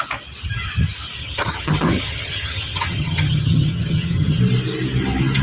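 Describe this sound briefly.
Scattered sharp clicks and clacks of plastic and metal parts being handled on top of a diesel engine.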